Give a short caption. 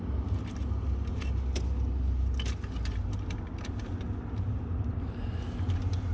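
Plastic wire-harness plugs clicking and rattling as gloved hands handle and seat them on an HVAC rooftop unit's control board, many short irregular clicks over a steady low rumble.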